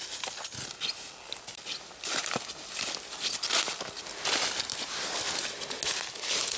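Footsteps in boots crunching through dry fallen leaves, faint at first and louder from about two seconds in, with sharp crackles mixed in.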